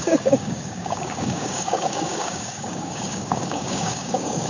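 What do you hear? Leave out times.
Wind buffeting the microphone over water moving around a small boat's hull, with a few faint splashes and knocks scattered through.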